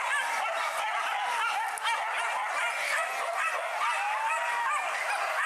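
A pack of leashed hunting dogs yelping and whining all at once, many short overlapping calls, with one drawn-out whine about three and a half seconds in.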